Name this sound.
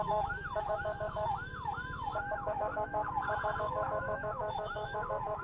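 siren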